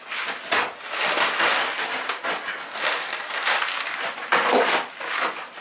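Bubble wrap and plastic packing crinkling and rustling as it is pulled out of a cardboard box, in a run of uneven rustles.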